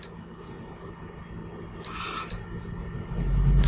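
Three sharp computer mouse clicks, about a quarter second in and twice about two seconds in, over faint hiss; a low rumble rises near the end.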